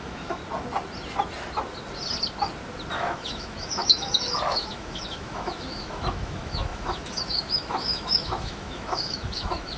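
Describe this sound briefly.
Newly hatched chicks peeping nonstop in short, high, falling chirps while the mother hen clucks softly and repeatedly.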